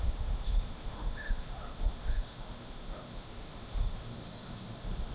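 Wind rumbling unevenly on the microphone, with faint scattered bird chirps.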